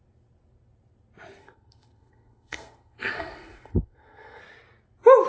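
A person breathing out hard, with a short voiced sigh near the end, tired from the effort of working a safety cutter through rope. A sharp click and a low bump come in between.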